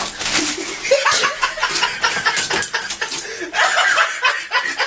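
A person laughing in short, breathy bursts.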